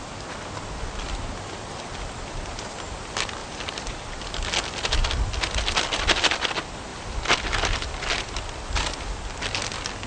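Clear plastic bag crinkling and rustling as it is handled, in several bursts, loudest a third of the way through.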